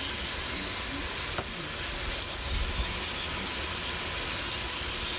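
Handheld rotary carving tool grinding and sanding a cork decoy block: a steady whir with a rasping rub that swells and eases as the bit is pressed into the cork.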